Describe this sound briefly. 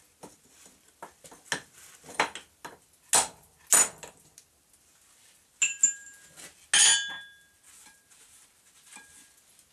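Hand hammer striking a punch held on a red-hot railroad spike on an anvil, punching a hole through the hot steel.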